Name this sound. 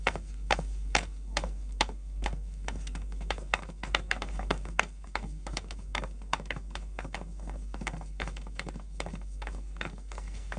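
footsteps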